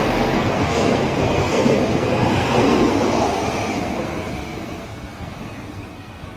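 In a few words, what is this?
train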